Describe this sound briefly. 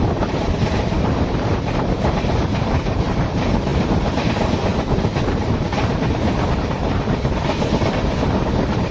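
Passenger train running along the track, heard from on board at the coach side: a loud, steady rumble of wheels rolling on the rails with occasional clacks over rail joints.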